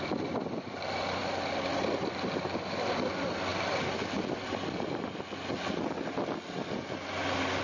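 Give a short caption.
Diesel engine of heavy earthmoving machinery running under load, with occasional knocks. The machine is a wheeled excavator digging in broken rock.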